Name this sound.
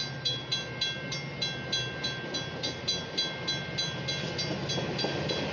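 crossing bell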